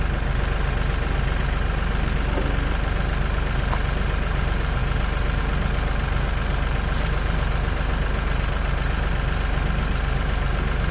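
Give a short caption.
Tractor engine idling steadily at constant speed.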